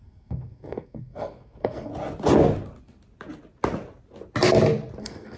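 Scissors cutting and scraping along the packing tape of a cardboard shipping box, heard as a series of separate short scrapes. The loudest comes about two and a half seconds in.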